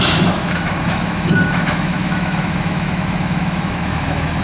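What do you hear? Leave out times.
Heavy diesel engines of a mobile crane and a prime mover running.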